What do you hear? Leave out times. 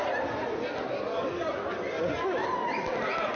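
Several people talking at once in a large hall: overlapping, indistinct chatter with no single clear voice.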